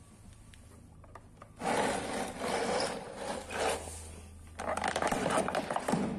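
Crushed, nail-pierced plastic soda bottle crinkling and crackling as it is handled and pulled off a bed of nails. It comes in two spells: one about one and a half seconds in, and a louder one about four and a half seconds in, full of sharp crackles.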